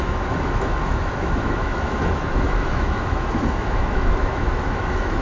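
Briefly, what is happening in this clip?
A JR 415 series electric multiple unit running at speed, heard from inside its leading driving car: a steady rumble of wheels on rail with a faint steady hum of a few tones, and scattered clacks throughout.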